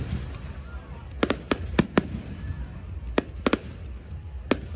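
Aerial firework shells bursting: about a dozen sharp bangs at uneven intervals, some coming in quick pairs and triplets.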